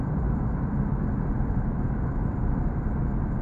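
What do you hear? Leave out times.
Steady road and engine noise heard from inside a moving car's cabin.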